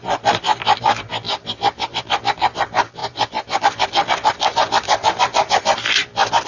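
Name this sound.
pencil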